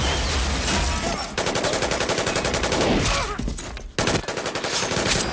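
Automatic rifle fire from a film action scene: rapid bursts of shots, densest about one and a half to three seconds in and again about four and a half seconds in.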